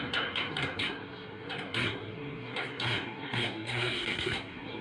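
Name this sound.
welding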